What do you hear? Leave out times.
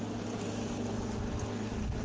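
Close handling noise of a microphone being rubbed and scuffed.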